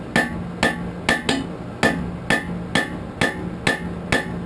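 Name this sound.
hammer on anvil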